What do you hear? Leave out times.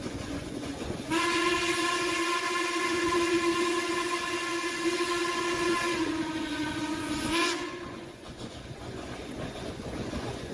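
Baldwin 2-6-6-2 articulated steam locomotive 1309's steam whistle, heard close from the car right behind the engine. It blows three long chime blasts, each dipping slightly in pitch as it cuts off, as the train approaches a road crossing. Between the blasts is the steady noise of the train rolling.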